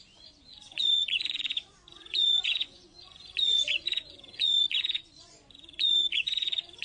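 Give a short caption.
Female prenjak (a small rufous-capped warbler) calling vigorously.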